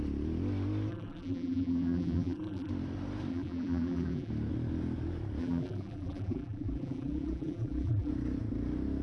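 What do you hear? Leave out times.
Racing ATV's engine running hard and continuously, its pitch rising and falling again and again as the throttle is worked.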